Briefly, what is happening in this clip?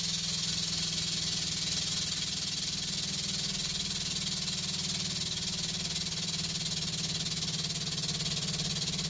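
Hydraulic press pump motor running steadily while the ram presses slowly down.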